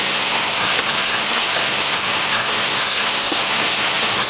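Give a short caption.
Steady rushing of a rocky stream, water pouring between boulders and over small cascades, a constant hiss.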